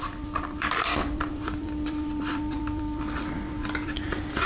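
Cardboard earphone packaging being handled and slid open: scrapes and light knocks of card against card, the loudest about a second in and another near the end, over a faint steady hum.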